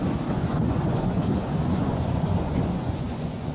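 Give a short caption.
Thunder rumbling with rain, laid on the soundtrack as an effect, fading out steadily.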